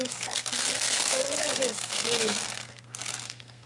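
Loud crinkling and rustling from something being handled close to the microphone. Under it, a voice makes a few short, wordless gliding sounds, and both stop about three and a half seconds in.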